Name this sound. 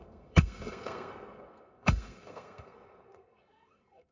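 shotgun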